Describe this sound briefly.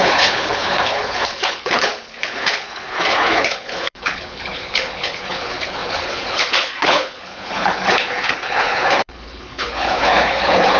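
Skateboard wheels rolling on a concrete garage floor, broken by repeated sharp cracks and clatters of the board being popped, flipped and landing or hitting the floor. The noise breaks off abruptly at several edits.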